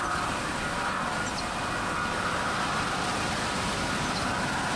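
KiwiRail EF-class electric locomotives hauling a train slowly through the junction, a steady hum and rumble with faint steady tones.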